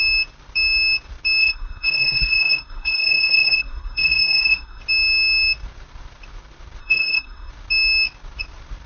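Multimeter continuity beeper sounding as the probes touch points on a laptop motherboard: a steady high-pitched beep, on and off about ten times in beeps of varying length, with a short pause partway through. The beeping shows a resistance near zero, and the reading is called out as zero.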